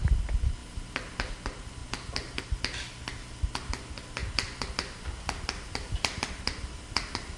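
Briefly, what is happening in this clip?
Chalk writing on a blackboard: a quick, irregular run of sharp taps and clicks as the chalk strikes the board with each stroke.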